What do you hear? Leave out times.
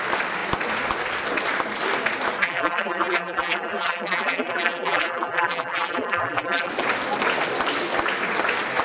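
Audience applauding steadily, a dense even clapping.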